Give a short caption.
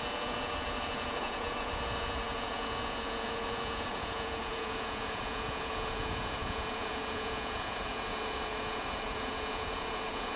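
Onboard sound of a radio-controlled car.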